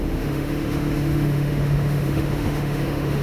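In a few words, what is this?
UTV engine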